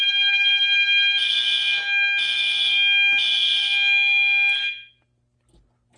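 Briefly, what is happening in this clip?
System Sensor fire alarm horns, an older and a newer unit, sounding together in the temporal-three evacuation pattern: three blasts, a pause, repeating, over a steady tone underneath. Pretty loud.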